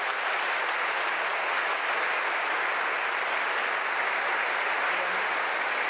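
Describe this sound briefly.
Audience applauding.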